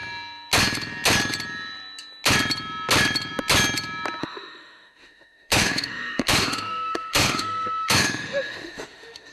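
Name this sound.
revolver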